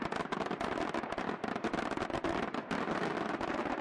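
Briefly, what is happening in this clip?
Daytime aerial fireworks: a dense, unbroken barrage of bursting shells and crackling, the reports so rapid they run together into one continuous loud noise.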